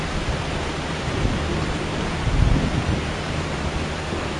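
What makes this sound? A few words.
floodwater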